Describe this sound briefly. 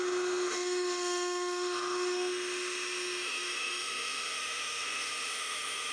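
Vevor 7x12 mini lathe running with a steady motor-and-gear whine while a large twist drill in the tailstock chuck bores into the spinning workpiece.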